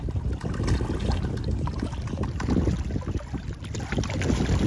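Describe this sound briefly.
Small lake waves lapping and sloshing irregularly against the shoreline rocks.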